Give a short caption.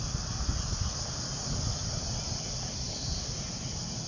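Steady high-pitched insect chorus over a low, even rumble.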